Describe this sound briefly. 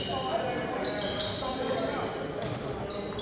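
Basketball game sounds in a gym: a basketball bouncing and thumping on the hardwood court, with players' and spectators' voices calling out, all echoing in the large hall. A few short, high squeals cut through.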